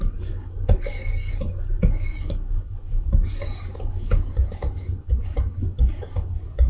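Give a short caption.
Stylus drawing on the screen of an XP-Pen Artist 15.6 Pro pen display: short scratchy pen strokes and many light taps of the nib.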